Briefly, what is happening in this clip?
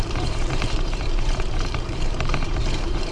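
Riding noise from a bicycle: wind buffeting the microphone and tyres rumbling steadily on a paved path.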